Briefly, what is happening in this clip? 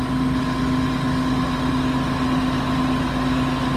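Steady mechanical hum with a faint higher tone, from equipment running in a glass lampworking studio.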